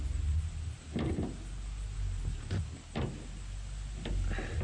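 Metal knocks from a double cardan drive shaft's U-joint and yoke being worked into place by hand: three sharp clunks, the first the loudest, then a run of lighter ticks near the end, over a low steady hum.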